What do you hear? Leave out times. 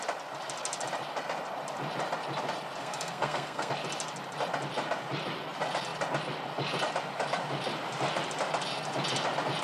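Train passing on rails, its wheels clattering with a low rumble, growing steadily louder.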